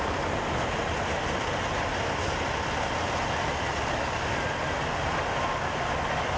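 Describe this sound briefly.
Steady rumble of idling diesel semi-truck engines, unbroken throughout.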